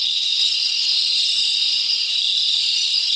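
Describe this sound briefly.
Steady high-pitched chorus of night insects, a continuous trill with quick chirps repeating over it.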